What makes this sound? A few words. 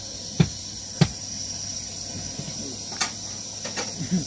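knocking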